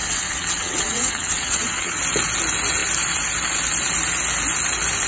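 Strip steak frying in oil in a pan with chopped onions and peppers: a steady sizzle.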